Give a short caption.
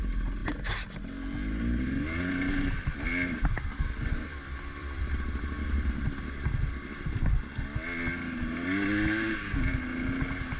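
A vehicle engine on the move, its pitch climbing and dropping back over and over as it speeds up and eases off, over steady wind and road noise.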